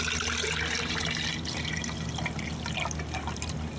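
Distilled water poured from a jug into a glass mason jar: a steady trickling stream that starts just after the opening.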